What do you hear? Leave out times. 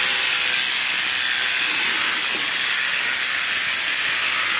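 Electric dog-grooming clipper running steadily, a continuous even hiss-like buzz as it cuts through a Tibetan mastiff's thick coat.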